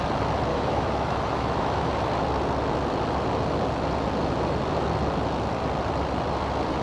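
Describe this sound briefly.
CGS Hawk ultralight aircraft's engine running steadily, with rushing air noise over it.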